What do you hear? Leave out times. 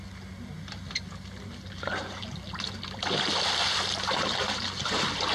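A hooked redfish thrashing and splashing at the surface beside the boat as it is brought to the landing net.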